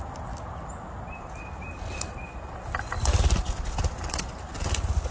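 Outdoor ambience with a low rumbling noise that swells twice, a few scattered clicks, and a faint, thin high bird note repeated briefly about one and a half seconds in.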